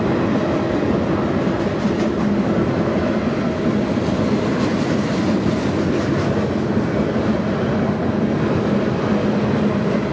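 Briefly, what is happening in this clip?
Freight cars of a passing manifest train rolling by at steady speed: a continuous loud rumble of steel wheels on rail, thick with rapid clicking, and a faint high wheel squeal now and then in the later part.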